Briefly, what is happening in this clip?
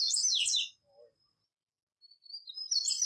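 Male double-collared seedeater (coleiro, papa-capim) singing three short phrases of quick, high twittering notes, the last one softer.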